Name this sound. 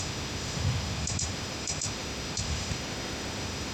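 computer mouse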